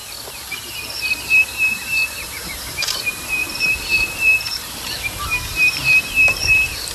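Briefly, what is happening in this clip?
Outdoor bush ambience.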